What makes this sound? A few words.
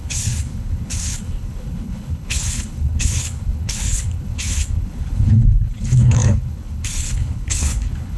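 spray can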